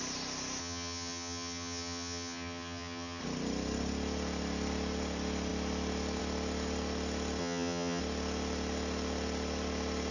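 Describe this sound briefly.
Champion dual fuel inverter generator running on propane in eco mode, idling steadily.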